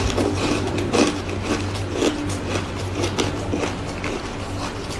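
Close-up crunching and chewing of shaved, crushed ice: a run of irregular crisp crunches, several a second, over a steady low hum.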